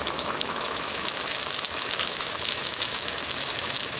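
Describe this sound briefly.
Prawns, chicken wings and pork sizzling and crackling on the grill plate of an electric hotpot-and-BBQ cooker, with broth bubbling at the boil in the hotpot side.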